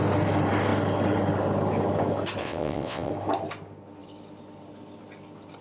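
Steady rushing kitchen noise with a low hum that cuts off abruptly about four seconds in, after a few light clinks, leaving a quieter machinery hum.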